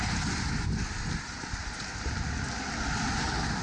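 Wind buffeting a handheld camera's microphone while running, a gusty low rumble that is strongest at the start and about a second in.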